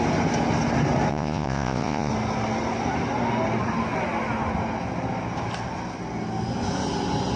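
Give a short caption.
Sumitomo hydraulic excavator's diesel engine running steadily under load as the machine swings and digs.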